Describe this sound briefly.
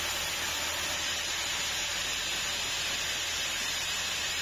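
Vertical band saw cutting small teak logs fed by hand: a steady sawing noise from the blade over the low hum of its motor.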